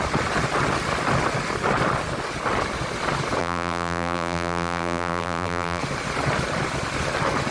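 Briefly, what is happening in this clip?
Wind rushing over the microphone, mixed with the engine and road noise of a Honda CB150X single-cylinder motorcycle under way.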